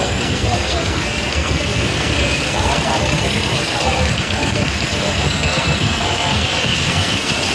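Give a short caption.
City street traffic, with cars driving past and engines running steadily, mixed with the voices of passers-by talking.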